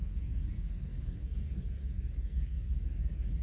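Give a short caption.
Steady high-pitched chorus of insects, with a constant low rumble underneath.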